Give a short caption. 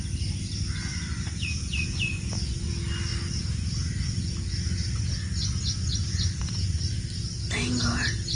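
Small birds chirping outdoors.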